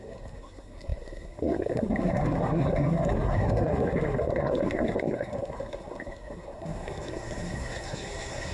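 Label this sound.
scuba bubbles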